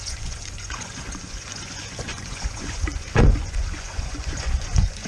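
Gasoline trickling from a plastic gas can's spout into a shallow pan of styrofoam, a thin steady pour. A single dull thump about three seconds in.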